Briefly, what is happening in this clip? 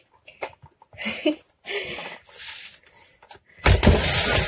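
Handling noise as a phone camera and a cardboard 12-pack beer box are moved about: a run of short rustles and scrapes.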